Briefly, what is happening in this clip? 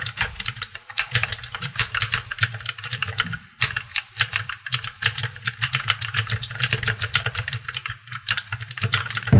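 Continuous fast typing on a Duck Blackbird mechanical keyboard with lubed Cherry MX White (milk) switches, 65 g springs and a stainless-steel plate: a dense, even run of keystrokes.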